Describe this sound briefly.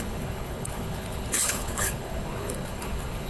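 A steel spoon stirring a thickening chutney as it simmers in a stainless steel pan, with a few clinks and scrapes of the spoon on the metal.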